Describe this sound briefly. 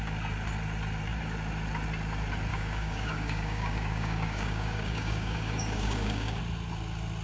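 Diesel engine of heavy earthmoving machinery running steadily.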